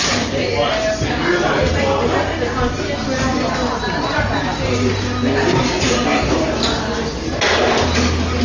Le Plateau-Mont-Royal, Montreal, QC, Canada - Cafe Rico
Recording of inside activity at Cafe Rico.